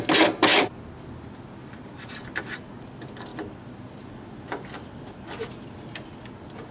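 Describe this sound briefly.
Socket ratchet wrench clicking in short runs as it backs out the 10mm bolts of the radiator's upper mount bracket.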